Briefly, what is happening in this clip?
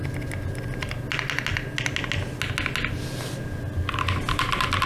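Typing test on an Ozma60, a top-mount aluminium 60% mechanical keyboard fitted with GMK white-on-black keycaps: runs of fast key clacks broken by short pauses.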